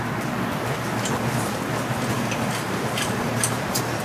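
A few faint, light metallic clicks of steel bolts being handled and started by hand into the flange joining the electric rotary actuator to its A drive, over a steady low hum.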